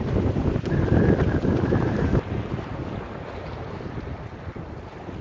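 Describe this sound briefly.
Wind buffeting the microphone aboard a small sailboat under sail, with water washing along the hull.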